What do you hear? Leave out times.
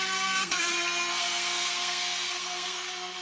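Osella PA 27 hillclimb sports-prototype race car accelerating hard past at high revs.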